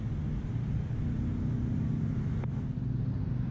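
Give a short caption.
Steady road traffic.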